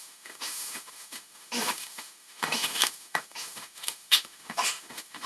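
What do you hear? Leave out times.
Kitchen knife cutting round the lid of a Fray Bentos pie tin.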